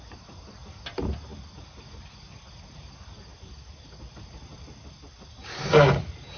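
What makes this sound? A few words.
cordless drill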